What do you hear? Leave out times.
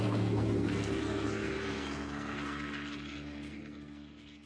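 Powerboat's outboard engines passing at speed.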